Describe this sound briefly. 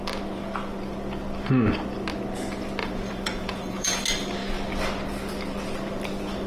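A metal spoon clinking a few times against a ceramic bowl.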